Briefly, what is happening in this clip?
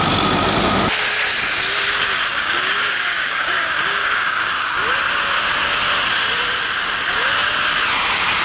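Self-propelled maize (corn) harvester running as it cuts standing maize: a loud, steady machine drone with a constant high whine.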